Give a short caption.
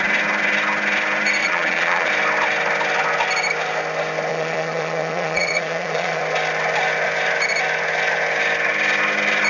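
Steady, loud mechanical running noise.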